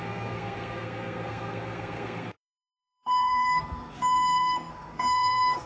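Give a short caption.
A heavy machine's engine running steadily.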